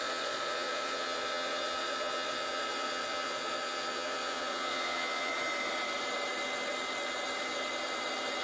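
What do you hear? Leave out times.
Embossing heat tool running.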